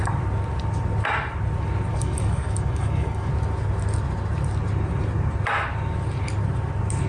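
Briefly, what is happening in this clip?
Hands dredging a marinated chicken leg in dry flour in a bowl: soft rubbing and pressing, with about eight sharp knocks as the piece or the fingers hit the bowl, over a steady low hum.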